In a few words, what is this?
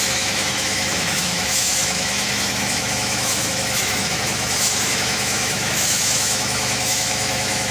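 industrial machinery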